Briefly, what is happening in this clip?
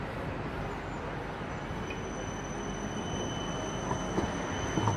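Amsterdam low-floor tram, a Siemens Combino, rolling past close by on street track, its steel wheels giving a faint high squeal.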